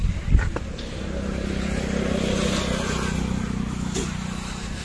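Steady low engine hum that swells over a couple of seconds and then fades, with a couple of short knocks in the first second.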